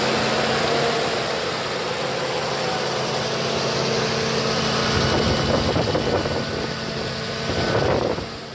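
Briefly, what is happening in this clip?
The 6.7-litre Cummins turbodiesel of a 2010 Dodge Ram 4500 idling steadily, heard close up in the open engine bay.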